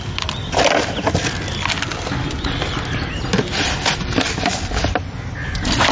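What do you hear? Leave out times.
Uncooked rice grains handled in a plastic tub: scattered clicks and light knocks of grains and fingers against the plastic.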